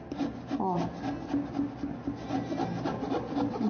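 A ruler's edge scraping and rubbing along quilted faux leather as it is pushed into the inner corner of an MDF box, in a run of short repeated strokes.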